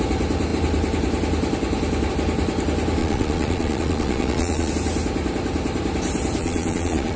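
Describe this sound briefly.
Hammer-type revolving riveting machine running steadily with a mechanical hum.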